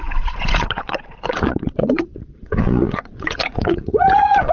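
Sea water sloshing, gurgling and splashing around a camera held at the waterline as small waves wash over it, in irregular bursts. A brief wavering tone sounds near the end.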